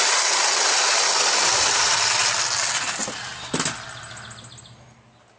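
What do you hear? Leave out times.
Corded electric drill running on the mower's rear wheel hub to back out the wheel's fastener.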